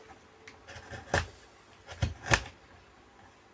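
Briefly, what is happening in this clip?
Small carving knife paring and scraping a small piece of wood by hand: a run of short, irregular cuts and scrapes, a few of them sharper, about a dozen over the stretch.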